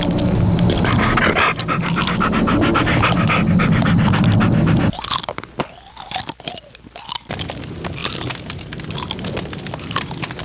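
Dog-like growling and panting from people playing feral children, with crunching and rustling among leaves. The loud growling cuts off suddenly about five seconds in, leaving quieter panting and rustling.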